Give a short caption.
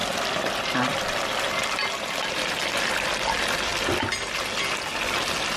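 Chicken and mushroom sauce sizzling steadily in a hot frying pan as cream is poured in, with a few light clicks of a utensil against the pan.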